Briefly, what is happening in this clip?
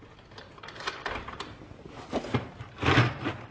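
Fishing seat box's extendable footplate being handled and pulled out, with rattles and several hard clacks of the frame.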